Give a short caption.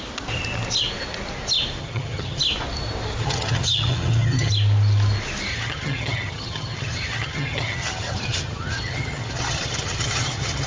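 Outdoor garden ambience with small birds chirping in short calls.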